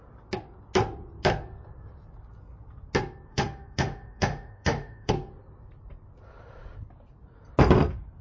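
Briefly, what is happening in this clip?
Claw hammer striking a fixing for a conduit saddle on a rendered masonry wall: a few single blows.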